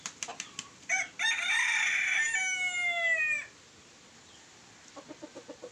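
A rooster crows once, a loud call of about two and a half seconds that falls in pitch at the end. A quick run of clicks comes just before it, and near the end a rapid run of short low notes.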